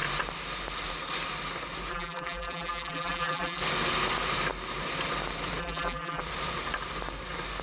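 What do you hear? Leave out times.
Wind buffeting and car running noise, muffled through the waterproof case of a hood-mounted camera on a moving Pontiac Fiero, with rustling crackles and two sharp clicks.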